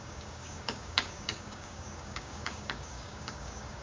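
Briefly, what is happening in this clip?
Pileated woodpecker pecking at a black walnut limb.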